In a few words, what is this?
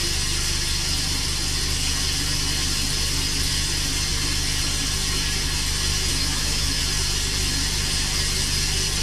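water tap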